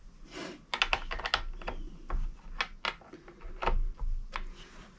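Husqvarna Rancher 455 saw chain clicking against its bar as it is worked by hand to check the tension: a string of sharp, irregular metallic clicks, some in quick clusters.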